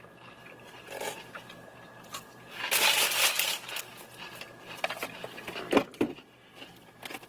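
Close-up eating sounds of burgers being bitten and chewed, with a louder crunchy burst about two and a half seconds in and a few sharp clicks later on.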